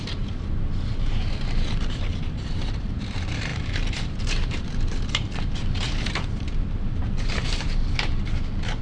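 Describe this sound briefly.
Scissors cutting out paper circles: a run of short snips with the crackle of the stiff sheet being turned and handled, over a steady low hum.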